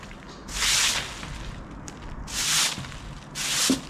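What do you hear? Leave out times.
A straw broom sweeping dry leaves across a flat roof covered in roofing felt.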